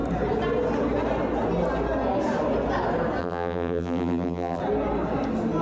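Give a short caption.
Steady background chatter of many people talking at once in a busy café, with no single voice standing out.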